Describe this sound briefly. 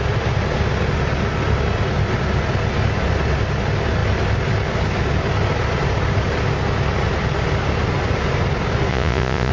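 Helicopter engine and rotor noise heard inside the closed cabin in flight: a loud, steady drone, with a faint high steady whine above it.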